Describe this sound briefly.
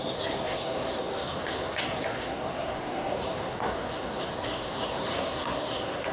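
Small songbirds chirping in the background.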